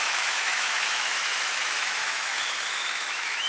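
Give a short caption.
Large arena crowd applauding and cheering, with a few whistles, slowly dying down.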